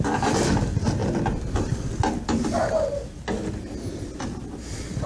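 Soft rustling, knocks and footsteps picked up by a body-worn camera as the wearer moves slowly, with a few brief low pitched sounds scattered among them.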